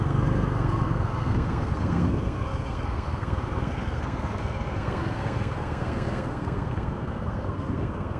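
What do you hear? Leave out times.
A vehicle engine running steadily with road and traffic noise.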